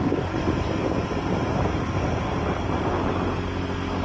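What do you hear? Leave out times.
A vehicle engine running steadily with road and wind noise, a low humming drone with several tones.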